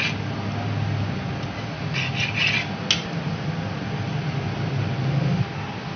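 Knife blade scraping and clicking on a stone countertop as flour dough is cut into pieces, a few sharp scrapes near the start and again two to three seconds in, then hands rubbing and rolling dough balls on the counter. A steady low hum runs underneath.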